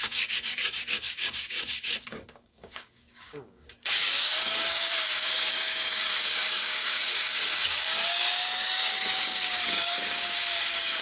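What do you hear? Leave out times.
Hand scraping at an old lawnmower engine part with a screwdriver: scattered scrapes and clicks.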